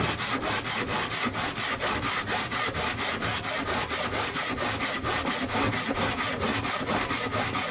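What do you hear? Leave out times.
A handsaw cutting through a thick, old wooden board in rapid, even back-and-forth strokes. The saw is an old one and slow going through the board.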